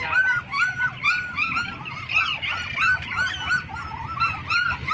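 A 20-day-old black German shepherd puppy crying: a fast, unbroken run of short, high, squeaky whimpers, each rising and falling, about three a second.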